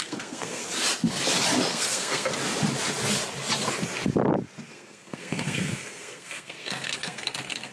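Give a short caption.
Handling noise from getting into an old 4x4: the door opening, rustling and scuffing as someone climbs into the seat.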